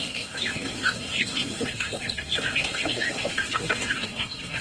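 A flock of young Thai native chickens cheeping and clucking, with many short, high calls overlapping without a break.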